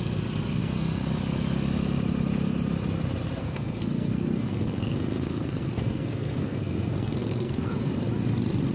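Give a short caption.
Motorcycle engine running while riding slowly through street traffic.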